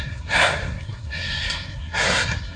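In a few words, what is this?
breathing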